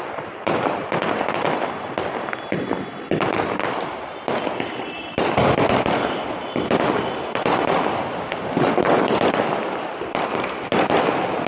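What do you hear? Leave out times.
Aerial fireworks going off in quick succession: a continuous barrage of bangs and crackling.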